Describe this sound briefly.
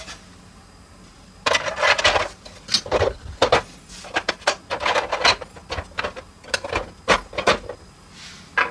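Hard plastic toy parts being handled and pressed together.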